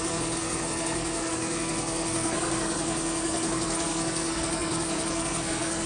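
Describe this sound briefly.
Wishope corn combine harvester's engine running at a steady speed: an unchanging hum over a wash of machine noise.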